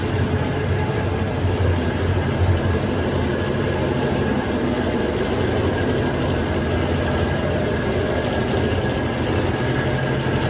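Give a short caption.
Sugarcane peel dryer plant running: the rotary drum turning on its support rollers with its feed machinery, a steady mechanical rumble over a low hum with a faint steady whine above it.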